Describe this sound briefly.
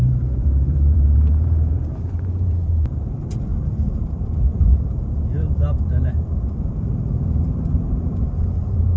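Car cabin road noise while driving.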